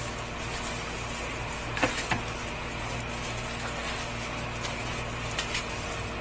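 A steady low hum with light handling sounds: a couple of small clicks about two seconds in and a few faint ticks later, from a pandan-leaf-wrapped chicken parcel being handled and set on a plate.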